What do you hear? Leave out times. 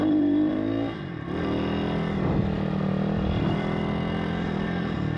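YX 160cc single-cylinder four-stroke pit bike engine running under way, its pitch climbing and dropping over and over as the throttle is worked. It is reluctant to pick up on the throttle, which the rider puts down to the carb being out of adjustment.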